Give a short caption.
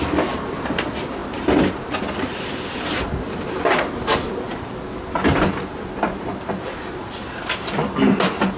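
Boxes and a hard transmitter carrying case being handled and set down on a wooden table: irregular knocks, clicks and cardboard rustling.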